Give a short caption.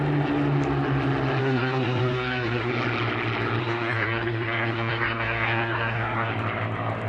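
Hawker Hurricanes and Spitfires flying past, their propeller-driven piston engines running loud and steady.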